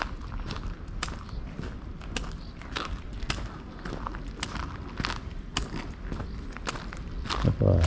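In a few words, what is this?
footsteps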